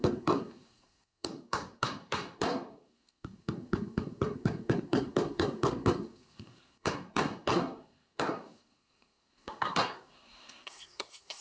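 A small hammer tapping a nail through a thick glued leather strip into a work board, fixing the strip at its end. The taps come in quick runs of about four or five a second with short pauses, then a few single taps.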